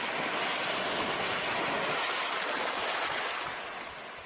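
A small wave washing up over a coral-rubble shore. The rush of water swells for about two seconds, holds, then ebbs away.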